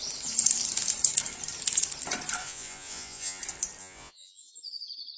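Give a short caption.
Food sizzling and crackling in a frying pan.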